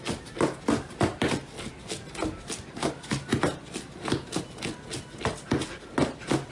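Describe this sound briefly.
Old English Sheepdog puppy scrabbling at a cardboard box and the floor beside it.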